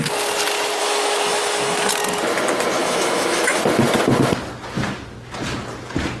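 A cluster of sharp wooden knocks and thuds about three and a half to four and a half seconds in, then quieter footsteps, as a heavy hickory stump is carried through a house.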